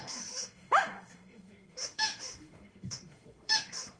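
Small dog giving short, sharp play barks as it jumps at a toy: two strong barks, one right at the start and one about a second in, then a few shorter ones.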